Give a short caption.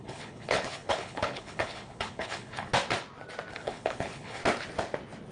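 Hands kneading soft, oiled mandazi dough in a plastic basin: a dozen or so irregular slaps and taps as the dough is lifted and pressed back down. The dough has come together and is starting to release from the hands and basin.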